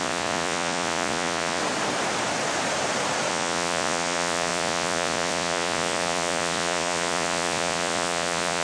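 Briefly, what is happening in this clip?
Waterfall and the rocky stream below it, rushing water at a steady level.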